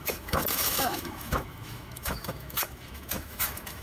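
Large knife chopping into the husk of a green young coconut: a series of sharp chops, about eight, at uneven intervals.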